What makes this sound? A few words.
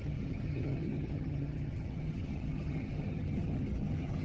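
freight train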